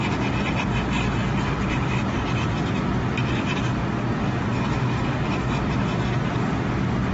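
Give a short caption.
Lamy Safari fountain pen with an extra-fine steel nib scratching faintly across sketchbook paper in many short strokes, with a steady low hum underneath.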